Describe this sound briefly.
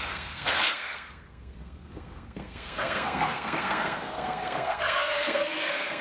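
Steel drywall taping knives scraping and squeezing reinforcing fabric into wet Hydro Ban waterproofing along a cement-board corner joint.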